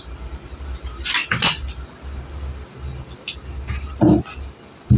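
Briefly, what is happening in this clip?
Tarot cards being drawn from the deck and laid down on a cloth-covered table: a string of sharp card snaps and slides, about six.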